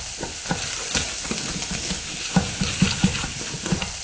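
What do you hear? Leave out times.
Diced bacon and onion sizzling in oil in a saucepan while being stirred with a spoon.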